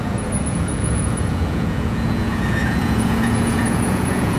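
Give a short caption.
Airbus A320neo's Pratt & Whitney geared turbofan engines running at taxi power: a steady rumble with a thin high whine.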